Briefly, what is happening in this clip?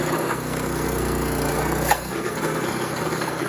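Small Harbor Freight gas engine starts abruptly and runs hard, belted to a Cummins V8 diesel's crank pulley that it cannot turn over; the belt is slipping on the pulley and burning off.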